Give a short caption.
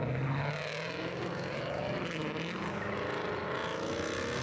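Loud performance-car exhaust as cars drive through a parking lot, the engines revving up and down.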